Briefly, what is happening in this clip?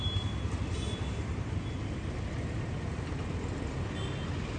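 Road traffic.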